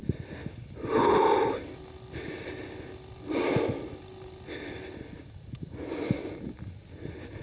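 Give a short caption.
Heavy breathing close to the microphone.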